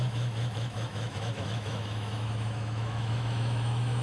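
John Deere farm tractor's diesel engine running hard under load while it pulls the sled, a loud steady drone held at an even pitch, with a thin high whine above it.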